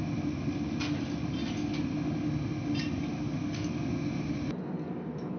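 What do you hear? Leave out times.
Steady roar of a fired metal-melting furnace.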